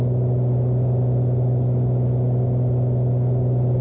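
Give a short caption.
Cessna 210's six-cylinder piston engine and propeller running steadily in flight, heard inside the cabin as a constant low hum.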